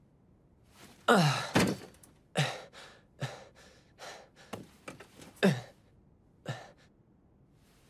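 A boy's voice grunting and exhaling hard with effort, a string of short falling grunts as he pushes through sit-ups on an exercise bench. The first grunt, about a second in, is the longest and loudest; the last comes near the end.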